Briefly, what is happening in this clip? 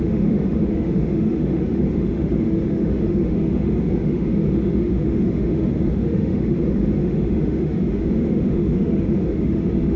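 Steady low rumble of a jet airliner heard from inside the cabin as it taxis with its engines at idle.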